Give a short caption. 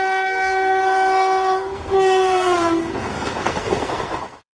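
Vande Bharat Express trainset running past on the rails.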